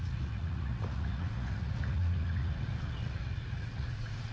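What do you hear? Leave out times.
A steady low hum, with scattered short knocks and rustles as a person moves about the room handling things.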